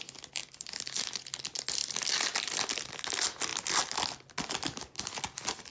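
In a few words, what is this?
foil wrapper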